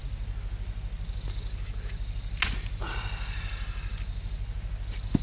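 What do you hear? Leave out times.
Steady high chirring of a cricket chorus, broken by a few loud, sharp cracks of wood from a freshly lit campfire.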